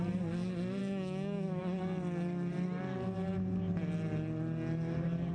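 Engines of several autocross cars racing on a dirt track, held at high revs with their pitch wavering up and down.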